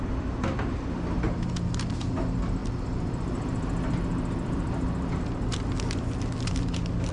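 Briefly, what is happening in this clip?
Steady hum of commercial pizza-kitchen equipment, fans and motors droning with a few fixed low tones, with scattered light clicks and clatter of things being handled.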